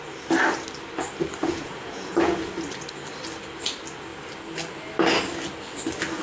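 A wooden spatula stirring thick spinach gravy in a metal frying pan: scattered scrapes and soft knocks against the pan, with three louder strokes spread through.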